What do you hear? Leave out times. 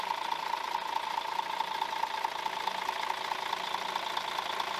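Rear-mounted diesel engine of a 2010 Setra S416 GT-HD coach idling steadily, heard close up through the open engine bay, with a fast, even pulsing.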